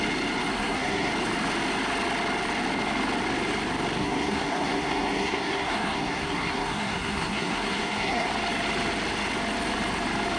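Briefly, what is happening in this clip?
Eurocopter AS365 Dauphin twin-turbine helicopter hovering low and descending to land: steady turbine whine and rotor noise with several constant high tones.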